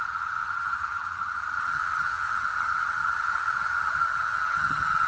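Chorus of Magicicada septendecim periodical cicadas: a dense, steady droning hum, with a few low bumps near the end.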